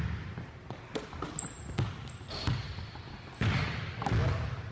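A basketball bouncing on a hardwood gym floor in a string of sharp knocks, with sneakers squeaking on the court in short high squeals several times.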